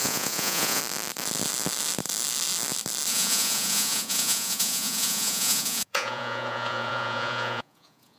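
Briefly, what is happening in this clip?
A drill press cutting into a steel plate.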